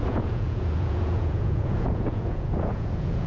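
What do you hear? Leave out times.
Wind buffeting the microphone over the steady low drone of the Staten Island Ferry's engines, with water washing past as the boat is under way.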